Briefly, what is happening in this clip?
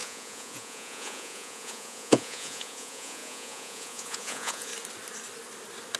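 Honeybee colony buzzing steadily from an opened hive, the bees stirred up and defensive, which the beekeeper puts down to their drone-laying queen. A few sharp knocks break through.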